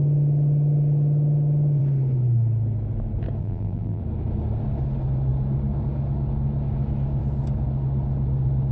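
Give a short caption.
Classic muscle car engine heard from inside the cabin while cruising. Its pitch rises and falls as the car speeds up and eases off.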